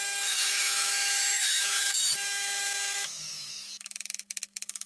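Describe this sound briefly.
Table saw ripping thin wooden strips: a steady motor-and-blade whine under the noise of the cut.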